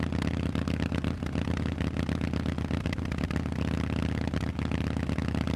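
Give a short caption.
Harley-Davidson Forty-Eight's V-twin engine through Vance & Hines exhausts, running steadily.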